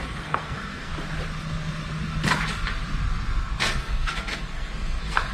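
About five short scuffs and knocks from someone stepping over a debris-strewn floor, over a steady background hiss. A low steady hum runs through the first half and then fades.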